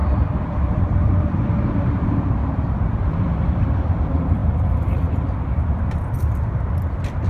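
Steady low outdoor rumble, with a scatter of sharp clicks and taps in the last few seconds.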